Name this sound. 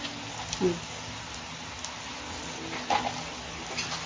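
room tone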